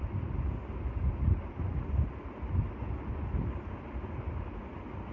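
Continuous low rumbling background noise with a fainter hiss above it, rising and falling unevenly.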